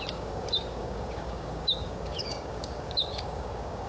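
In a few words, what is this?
bluethroat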